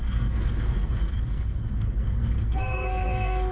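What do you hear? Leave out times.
Train horn sounding over the steady rumble of a train running at speed.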